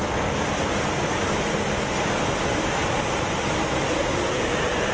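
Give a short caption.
Semi-truck diesel engines idling, heard as a steady, loud, even noise with no distinct events.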